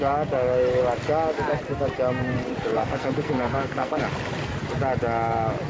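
A man speaking in short phrases, with wind rumbling on the microphone.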